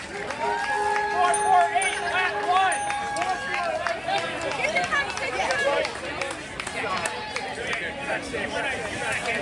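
Several people's voices calling out and cheering at once. One long held note, steady in pitch, starts about half a second in and lasts about three seconds.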